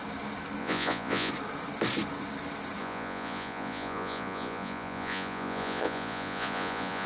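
Paintbrush stroking oil paint onto a small panel: a few brief scratchy strokes in the first couple of seconds, then a single sharp tap about six seconds in.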